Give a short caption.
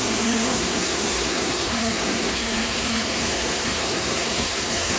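Pressure washer running steadily: its pump motor hums under the hiss of the water jet spraying onto concrete tiles.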